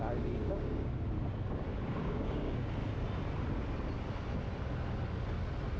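Motorcycle engine running under way through city traffic, with steady wind rush over the helmet or handlebar microphone.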